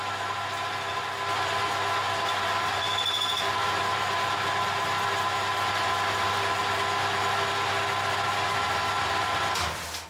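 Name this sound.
lathe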